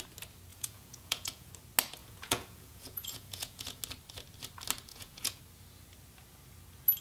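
Irregular light clicks and ticks of a small precision screwdriver working out the tiny screws holding a laptop's cooling fan. The clicks come thick for about six seconds, then thin out, with a couple more near the end.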